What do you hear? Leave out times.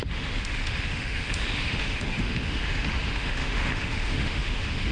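Mountain bikes riding fast on a gravel trail: wind buffets the microphone in a steady low rumble over the hiss of tyres on loose surface.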